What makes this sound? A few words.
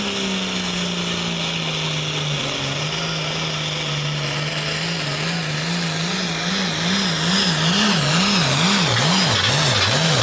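tractor engine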